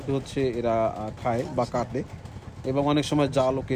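A man talking in Bengali, with no other sound standing out.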